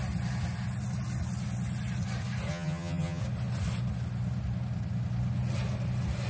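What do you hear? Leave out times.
An engine running at a steady idle, with the hiss of water spraying from a hose onto a truck's body.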